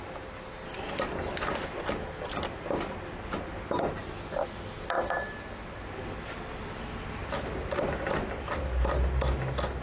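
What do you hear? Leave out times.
Kitchen knife chopping sweet red pepper on a wooden cutting board: runs of quick blade strikes on the wood, broken by short pauses.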